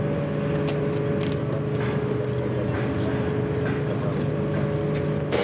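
Launch-pad ambience: a steady mechanical hum of several fixed tones over a haze of wind noise, with scattered faint clicks. The sound changes abruptly about five seconds in.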